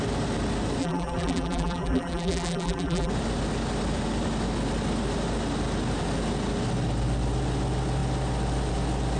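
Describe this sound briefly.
Light aircraft's engine and propeller running steadily in flight, heard loud from inside the cockpit.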